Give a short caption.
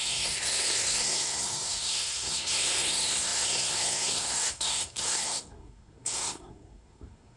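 Aerosol can of cooking spray greasing a glass baking dish.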